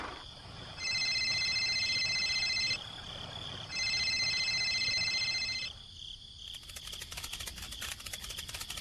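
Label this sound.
tractor, crickets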